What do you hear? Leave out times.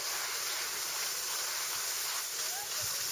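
Skis sliding over soft, slushy spring snow on a downhill run, a steady rushing hiss mixed with wind on the microphone, swelling and dipping with the turns.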